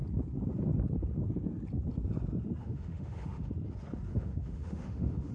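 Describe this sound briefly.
Gusty wind of about 15 to 20 mph buffeting the microphone: a low, uneven rumble that swells and fades.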